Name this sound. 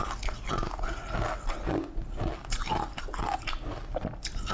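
eating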